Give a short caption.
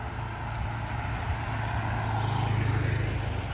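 Motor vehicles passing close by on a road.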